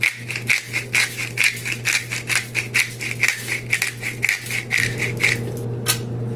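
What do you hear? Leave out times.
Pepper grinder being twisted to crack pepper.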